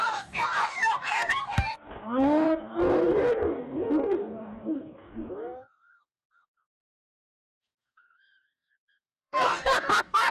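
Loud shouting and yelling for about two seconds, then a deep, drawn-out moaning voice sliding up and down in pitch for about three seconds from an edited-in meme clip, followed by near silence broken by a few faint chirps until shouting returns just before the end.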